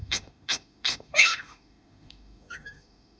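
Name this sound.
dog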